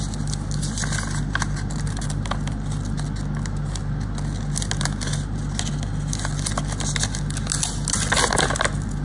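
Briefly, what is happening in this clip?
Paper strips and sticky tape being handled, folded and pressed together by hand.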